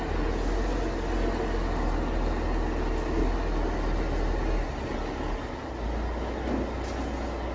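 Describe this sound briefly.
Tower crane machinery running.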